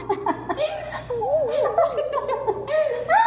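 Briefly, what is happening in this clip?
A little girl laughing hard: a long run of high-pitched belly laughs in several bouts.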